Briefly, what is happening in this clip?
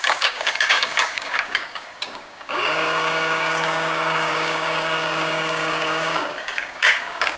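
Small battery-powered water pump in a toy kitchen sink's faucet running with a steady hum.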